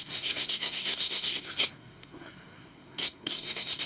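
Quick back-and-forth scrubbing strokes on a starter motor end cap, cleaning it off by hand. There are two runs of several strokes a second, with a pause of about a second and a half between them.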